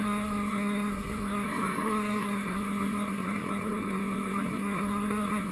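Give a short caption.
2006 Honda CRF250R's single-cylinder four-stroke engine running under throttle.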